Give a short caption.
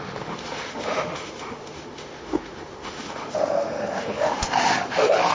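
Two dogs, a Siberian husky and a smaller red-and-white dog, growling and vocalizing at each other in rough play.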